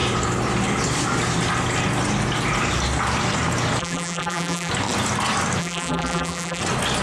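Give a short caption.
Pet drinking fountain's water trickling steadily over a low pump hum.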